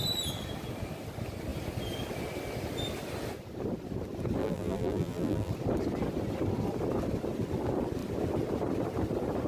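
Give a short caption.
Rough sea surging and breaking on the shore, mixed with gusting wind buffeting the microphone.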